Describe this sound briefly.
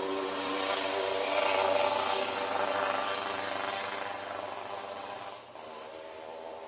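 Insects buzzing.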